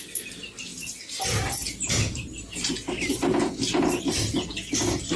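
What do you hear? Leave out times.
Close-up eating sounds: mouths chewing and smacking on rice and mashed vegetables, with fingers mixing rice on steel plates, in short irregular bursts.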